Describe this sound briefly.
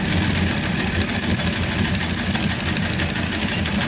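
Juki LZ-586 industrial sewing machine straight-stitching through fabric layered over 1 cm thick: a fast, even run of needle strokes.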